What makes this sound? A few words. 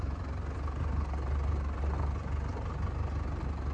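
tractor engine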